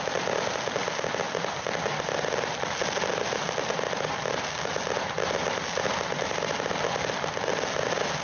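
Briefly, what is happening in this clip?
Ground and rooftop fireworks going off in a continuous dense crackle and popping.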